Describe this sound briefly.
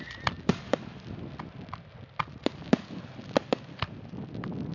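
Fireworks display: many sharp bangs and pops of differing strength at an uneven pace over a low background rumble.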